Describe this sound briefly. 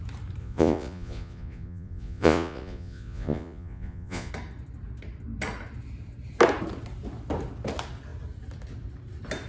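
Plastic body panels of a Razor MX650 electric dirt bike being unfastened and pulled off the frame: scattered clicks and knocks.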